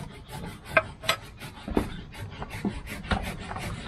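Fresh banana leaf crackling and rustling as hands fold it into a parcel: quick, irregular crinkles with a few louder snaps.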